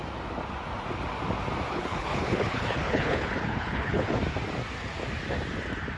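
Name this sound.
diesel locomotive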